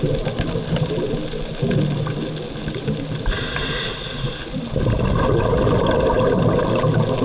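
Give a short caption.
Scuba diver's regulator breathing: a short hiss on each inhale.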